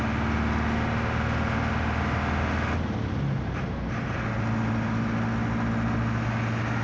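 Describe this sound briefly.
Air-cooled Deutz F4L912 four-cylinder diesel of an Otokar M-2000 minibus running loud while the bus drives, heard from inside the cabin, its pitch shifting up and down with speed and gear changes.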